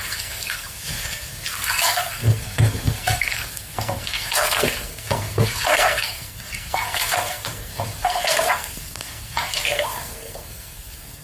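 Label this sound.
bathwater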